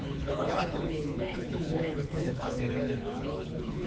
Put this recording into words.
bar at Praça dos Poveiros at night